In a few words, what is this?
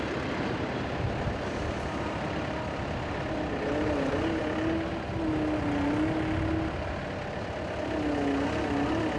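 diesel locomotive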